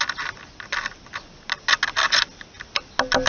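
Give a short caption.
Small birds pecking and scrabbling right at the microphone.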